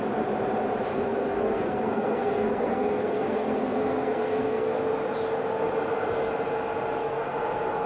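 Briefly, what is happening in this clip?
Alstom Citadis tram running at speed, heard from inside the front of the car: a steady electric traction-motor whine over wheel and rolling noise.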